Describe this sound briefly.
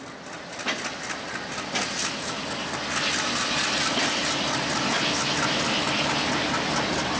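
Broad-gauge passenger coaches of an intercity express train rolling slowly past, their wheels clacking over the rail joints in a steady run of clicks.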